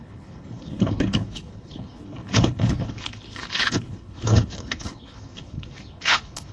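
Handling noise from a handheld camera moving around a vehicle's open doorway: about five knocks and rubbing thumps, the last one sharper, over a low steady hum.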